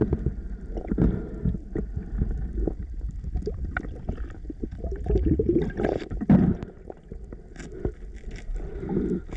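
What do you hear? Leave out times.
Muffled underwater noise picked up by a camera housing: water churning, with irregular knocks and scrapes as a diver grips and handles a speared king mackerel.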